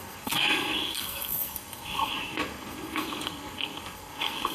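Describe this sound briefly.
A person chewing and eating close to the microphone, with scattered light clicks of a plastic fork against a plate.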